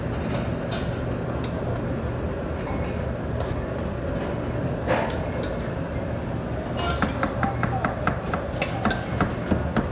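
A steady machine hum, with a sharp click at the start and another about halfway, then a quick run of light taps, about four a second, over the last three seconds.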